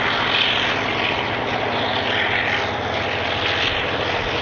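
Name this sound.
diesel locomotive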